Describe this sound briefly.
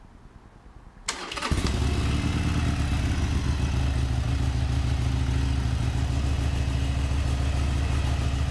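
Harley-Davidson Sportster Iron 883's air-cooled V-twin starting.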